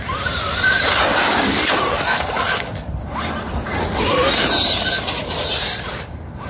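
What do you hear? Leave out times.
Brushed-motor Traxxas Slash 2WD RC truck on a 3S LiPo driving hard on pavement. Its electric motor and drivetrain whine, rising and falling in pitch with the throttle in several surges, over the noise of the tyres on the asphalt.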